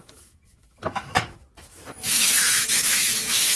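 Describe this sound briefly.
Wood lathe running, its motor giving a low steady hum, while a turning tool scrapes and cuts the spinning workpiece. A few scrapes and knocks follow.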